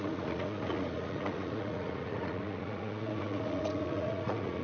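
JCB JS175 excavator running, heard from the cab: a steady diesel engine hum with a hydraulic whine that comes and goes as the boom swings and the bucket dumps soil into a truck and returns to dig.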